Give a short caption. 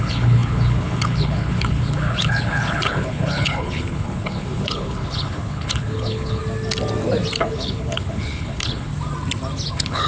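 Chickens clucking and a rooster crowing in the background. Close eating sounds run over it: many sharp clicks of chewing and chopsticks.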